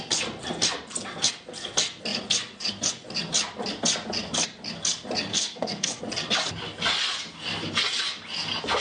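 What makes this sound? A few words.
hand plane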